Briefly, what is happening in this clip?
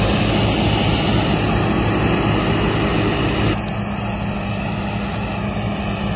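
New Holland TC5070 combine harvester's diesel engine and machinery running steadily at working speed while cutting alfalfa, with a strong low steady hum.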